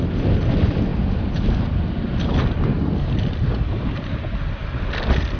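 Wind buffeting the microphone of a camera on a moving bicycle, a steady low rumble, with a few faint clicks.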